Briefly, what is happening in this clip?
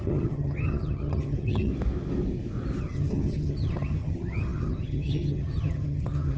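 Birds chirping and calling repeatedly over a low outdoor rumble.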